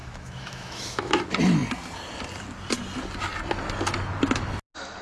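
Scattered clicks and knocks of a plastic bait container being handled over a bucket, then footsteps on dry dirt, over a steady low hum of traffic on the bridge overhead.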